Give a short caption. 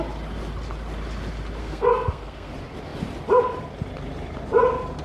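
A dog barking.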